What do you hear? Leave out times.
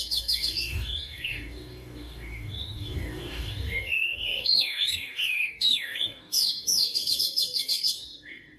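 Oriental magpie-robin (kacer) singing in long continuous phrases of varied whistles and chirps. Most phrases end in a fast run of rapid high notes, with short pauses between them.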